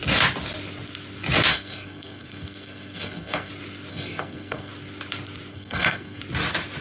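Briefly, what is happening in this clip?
Knife chopping a red onion on a wooden chopping board.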